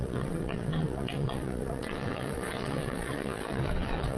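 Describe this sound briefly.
A person chewing crispy fried chicken.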